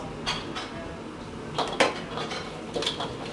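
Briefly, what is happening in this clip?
Metal ladle clanking and scraping against a wok as crab pieces are stir-fried and tossed, in irregular clusters of sharp clanks.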